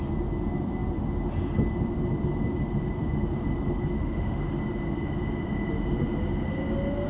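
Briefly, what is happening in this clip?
Class 378 Electrostar electric train heard from inside, with a steady rumble.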